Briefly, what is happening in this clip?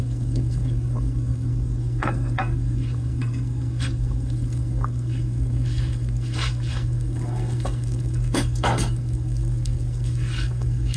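Ceramic bowls and a ladle knocking and clinking against the counter and a soup pot: a handful of separate sharp knocks.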